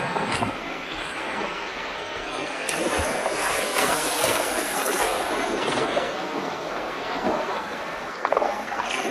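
Shallow river riffle rushing steadily around a kayak as it runs through, with water splashing against the hull.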